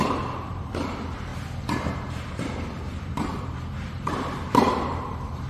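Tennis rally: rackets strike the ball, which also bounces, giving about seven sharp pops, each with a short ringing echo in a large indoor hall. The loudest hit comes about four and a half seconds in. A steady low hum runs underneath.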